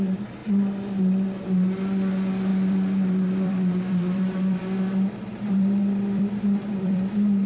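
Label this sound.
concrete vibrator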